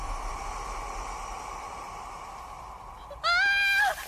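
A deep rumbling drone fading away, then near the end a sudden high-pitched voice that slides up briefly and holds one clear note before dropping.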